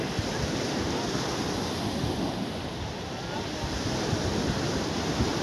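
Small surf breaking and washing onto a sandy beach, swelling and easing, with wind buffeting the microphone.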